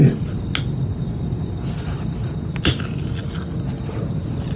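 Pull-tab lid of a sardine tin being worked open: a few sharp metallic clicks, the loudest about three seconds in.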